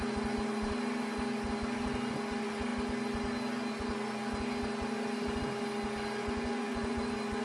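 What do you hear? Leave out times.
Tractor engine running at a steady speed with a constant hum while its hydraulics fold the planter's wings. Irregular low rumbles run underneath.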